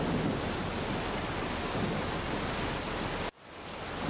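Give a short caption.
Heavy rain falling steadily.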